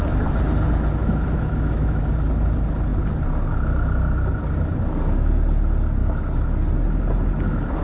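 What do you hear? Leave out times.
Engine and road noise of a vehicle driving slowly, a steady low rumble.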